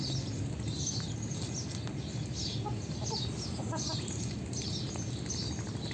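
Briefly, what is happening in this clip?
Domestic hens clucking.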